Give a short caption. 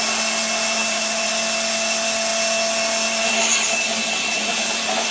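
Electric motors of a gyroscopic inertial thruster running with a steady whine and hum.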